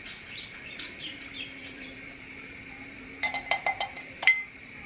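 A small glass bowl clinking, tapped six or seven times in quick succession about three and a half seconds in as it is emptied over a pot of soup.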